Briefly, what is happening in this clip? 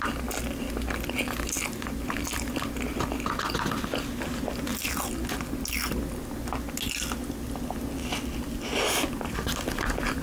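Close-miked chewing of Choco Pie with whipped cream, made up of scattered short mouth clicks and smacks at irregular intervals over a low steady hum.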